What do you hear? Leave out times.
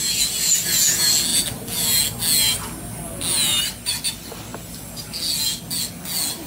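Electric nail drill running, its cone-shaped bit sanding an acrylic nail along the cuticle line, over a steady low hum.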